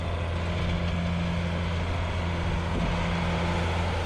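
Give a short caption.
1982 John Deere 4040's 5.9-litre six-cylinder diesel engine running steadily under load, pulling a four-furrow reversible plough.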